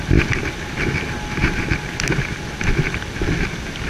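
Footsteps on a wet concrete sidewalk, about two steps a second, heard as dull thumps through a chest-mounted GoPro, over steady wind noise on the microphone.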